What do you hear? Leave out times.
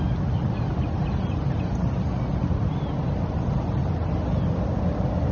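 Outdoor background.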